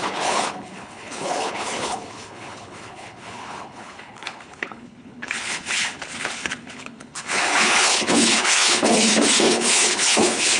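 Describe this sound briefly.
Hand sanding of cured body filler on a steel fender with a long sanding block: rapid back-and-forth scraping strokes.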